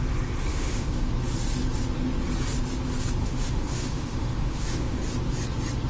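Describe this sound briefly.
Graphite pencil scratching faintly across paper in a run of short sketching strokes.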